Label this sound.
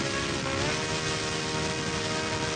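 model engine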